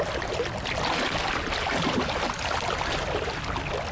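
Water splashing as a steelhead trout struggles at the surface of a shallow river, over the steady flow of the stream. The splashing is loudest about a second in.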